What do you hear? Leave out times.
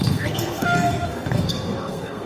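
A basketball bouncing repeatedly on a hardwood gym floor, mixed with indistinct voices of players and onlookers calling out.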